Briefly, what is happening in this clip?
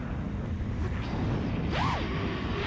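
A 5-inch freestyle FPV quad's T-Motor LF40 2450Kv brushless motors and propellers whining, the pitch swooping up and down as the throttle changes, over a steady low rumble of wind.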